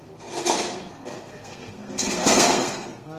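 Broken concrete and stone rubble crunching and scraping underfoot, in two long grinding bursts about half a second in and near the end, the second one louder.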